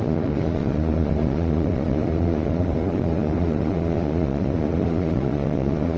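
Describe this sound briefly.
Steady road noise inside a car cruising at highway speed: tyre and engine noise, heaviest in the low end.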